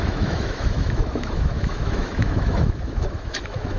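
Wind buffeting the microphone on a sailboat under way: a low, gusty noise with water washing against the hull beneath it and a few faint ticks.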